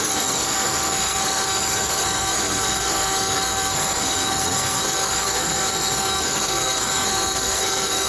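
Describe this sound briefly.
Cordless drill running continuously at one constant speed, spinning a homemade centrifuge rotor of wooden discs on a threaded rod: a steady motor whine with several unchanging tones over an even hiss.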